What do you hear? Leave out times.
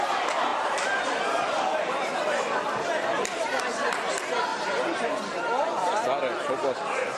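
Many voices chattering at once, a steady babble of overlapping talk.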